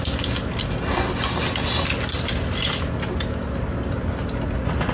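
A man chewing a big bite of hamburger: faint, soft mouth clicks and crackles, busiest in the first three seconds and then thinning out.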